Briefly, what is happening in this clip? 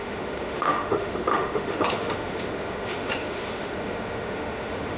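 Flintknapping a Helgoland flint dagger: sharp, glassy clicks of flakes coming off the flint, some with a brief ring.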